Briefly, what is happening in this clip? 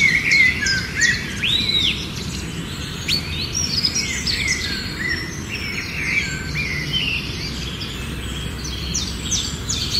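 Several small birds chirping and calling throughout, in quick runs of short notes and a few longer whistles, over a steady low rumble.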